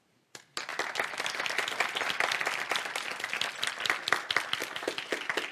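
Audience applauding, starting about a second in and tapering off near the end.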